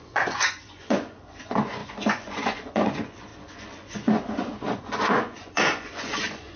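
Irregular sharp knocks and clacks of hard plastic as a Kärcher pressure washer's plastic wheel is handled and pressed onto its axle, about a dozen in all, the loudest about five seconds in.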